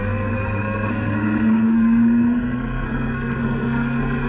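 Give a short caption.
Motorcycle engine running under way, its pitch rising and falling steadily with the throttle through a series of bends.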